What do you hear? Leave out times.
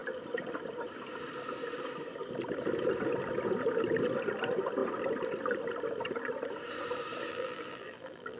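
Scuba regulator breathing heard underwater.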